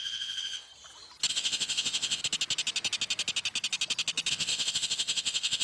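A fast-pulsed whistled note fades out, and after a short pause, about one and a half seconds in, a small songbird starts a long, harsh, very fast buzzy rattle.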